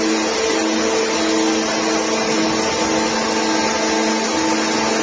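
Tunnel drilling jumbo running at the rock face: loud, steady machine noise with a constant hum and a whine that switches between two pitches about every half second.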